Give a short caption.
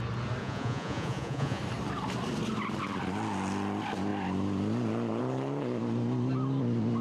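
Mitsubishi Lancer Evolution rally car's turbocharged four-cylinder engine running at wavering revs as the car slides through a tight turn, with tyres skidding and scrabbling on the loose, dusty surface.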